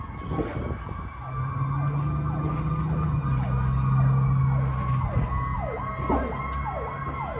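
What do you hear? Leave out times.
Fire apparatus sirens sounding. A steady wailing tone runs throughout.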